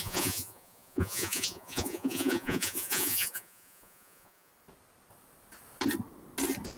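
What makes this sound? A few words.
object handling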